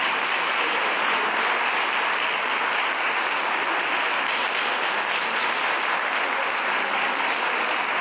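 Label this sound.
applause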